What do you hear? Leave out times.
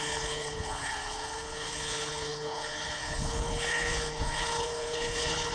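Brushless electric motor and propeller of a radio-controlled airboat whining steadily. The pitch rises and dips slightly as the throttle changes.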